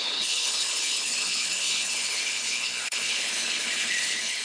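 Table saw running and cutting through a wooden strip to free plugs made with a plug cutter. A steady high whine with cutting noise; the pitch sags a little under the load of the cut and comes back up near the end, with one brief drop in level about three seconds in.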